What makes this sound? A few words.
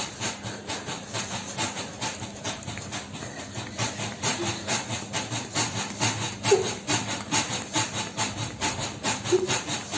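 rubbing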